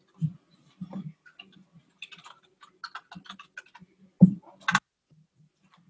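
Computer keyboard and mouse: a few clicks, then a quick run of keystrokes typing a short word, then two louder knocks about four and a half and five seconds in.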